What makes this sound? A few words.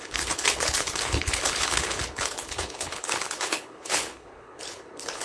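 packaging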